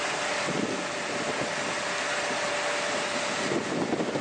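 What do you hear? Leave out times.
Fire engine running steadily at the fire scene, a constant engine-and-pump hum over a loud rushing noise of water jets and fire; the sound shifts abruptly a few times.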